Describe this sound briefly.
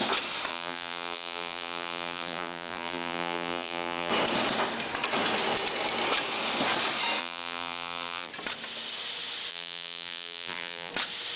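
Bolt parts-feeder machine running.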